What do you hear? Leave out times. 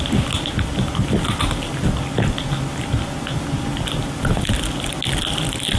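French bulldog gnawing a hard cow-stick chew.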